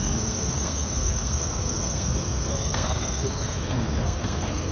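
Cicadas buzzing in one steady, high, unbroken drone over a low background rumble.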